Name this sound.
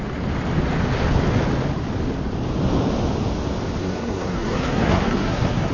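ocean waves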